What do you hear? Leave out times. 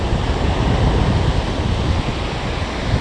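Ocean surf breaking and washing up the sand in a steady wash, with wind rumbling on the microphone.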